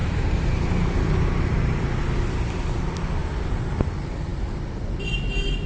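Steady traffic rumble from road vehicles, with a brief high-pitched sound near the end.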